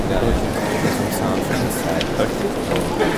St. Peter's Basilica, Vatican. Looking to Saint Peters tomb.
St. Peter's Basilica, Vatican City. Staring at Saint Peter's tomb.